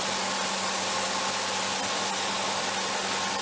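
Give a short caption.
Hercules 320 cu in flathead six.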